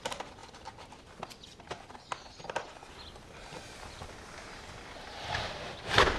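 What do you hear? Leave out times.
Small clicks and scrapes of a hand screwdriver turning the adjustment screws of an exterior door's adjustable threshold sill, raising it so the door seals tighter at the bottom.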